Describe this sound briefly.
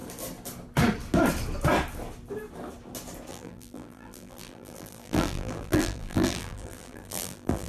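Boxing gloves hitting a heavy punching bag with slaps and thuds. The punches come in quick combinations of two or three, with short pauses between them.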